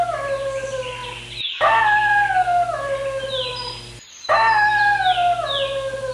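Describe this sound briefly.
Wolf howling.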